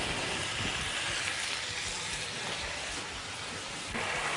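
Soybean and ginger sauce sizzling and bubbling hard in a hot wok. It makes a steady hiss that grows a little louder near the end.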